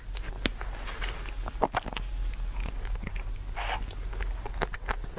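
Close-miked eating sounds: wet lip smacks and chewing clicks on a soft whipped-cream dessert, with a spoon scooping in a plastic cup. Many short sharp clicks come in quick succession over a steady low hum.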